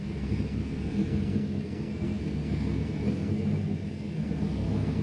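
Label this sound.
car engine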